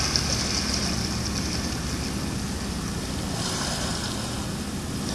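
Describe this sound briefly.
A steady low engine hum.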